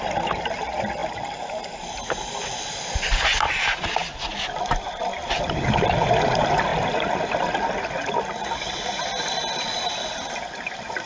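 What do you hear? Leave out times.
Muffled underwater sound inside a camera housing on a scuba dive: a diver's exhaled regulator bubbles gurgle in several swells.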